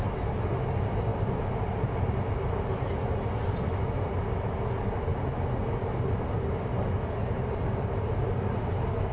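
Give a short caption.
Running sound inside a JR Hokkaido 733 series electric multiple unit's motor car: a steady low rumble of wheels on rail with a faint motor hum, holding a constant speed between stations. Now and then there is a faint click.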